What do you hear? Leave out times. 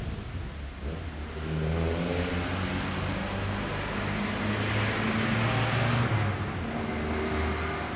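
A motor vehicle passing.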